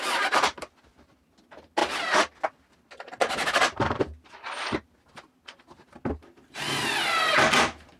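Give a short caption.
Cordless drill/driver running in a series of short bursts as it drives wood screws into a framing-lumber shelf frame.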